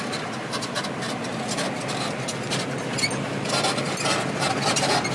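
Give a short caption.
Puppy making squeaky whimpers.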